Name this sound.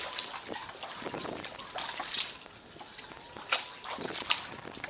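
kayak paddle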